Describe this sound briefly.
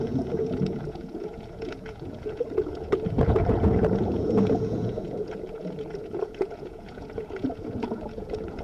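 Underwater scuba breathing.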